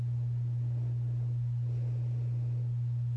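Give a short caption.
Steady low hum on a single unchanging pitch.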